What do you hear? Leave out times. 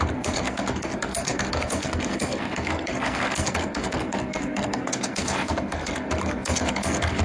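Typing on a computer keyboard.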